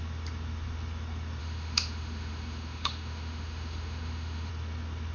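A metal spoon clicks sharply twice against a ceramic bowl about a second apart while scooping fruit salad, with a few fainter clicks and quiet chewing in between. A steady low hum runs underneath.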